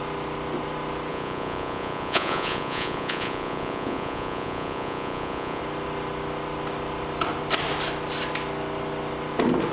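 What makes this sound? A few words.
power tool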